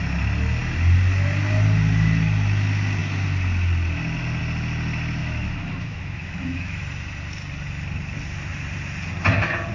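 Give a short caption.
DY25 mini wheel loader at work: its engine runs continuously, revving up and down as the bucket is filled, raised and dumped. A few sharp knocks and scraping bursts come from the bucket and load.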